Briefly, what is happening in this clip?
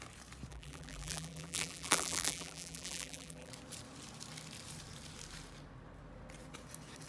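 Paper and packaging being handled: irregular rustling and sharp clicks from a 2018 calendar mounted on a clipboard.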